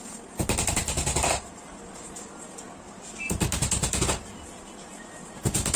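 A hammer tapping small nails into the fibreboard back panel of a flat-pack bookcase. The blows come in three quick runs of about a second each.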